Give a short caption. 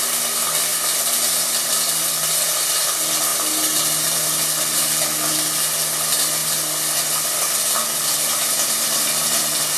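Food sizzling steadily in a frying pan.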